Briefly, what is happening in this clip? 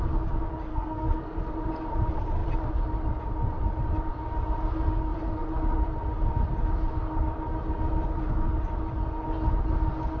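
Electric bike riding at a steady speed of about 17 mph: a steady motor whine over a low wind rumble on the microphone.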